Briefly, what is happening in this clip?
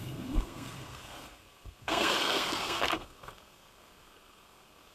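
Camper van window blinds being slid open: two quick rubbing swishes.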